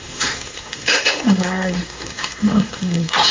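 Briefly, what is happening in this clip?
Metal spatula stirring and scraping fried rice around a metal wok, a run of irregular scrapes and clinks over sizzling.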